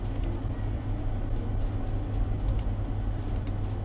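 A few light computer mouse clicks, mostly in quick pairs, about a third of a second in and again around three seconds in, over a low steady hum.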